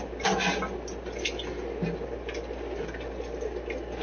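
Spoon stirring a watery stew in a pot: irregular soft wet sloshes and light clicks, the loudest about half a second in.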